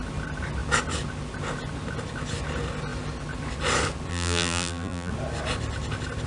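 Pen nib scratching faintly on paper as a signature is written in quick strokes, with a sharp tick about a second in and a longer scratch around four seconds in.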